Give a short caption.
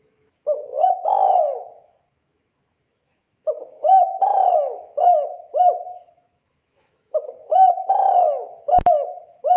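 Spotted dove cooing.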